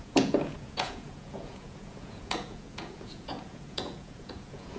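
Buttons on the Ninja Foodi Max control panel being pressed to set the cooking time: about eight short, sharp clicks at uneven intervals, the first two the loudest.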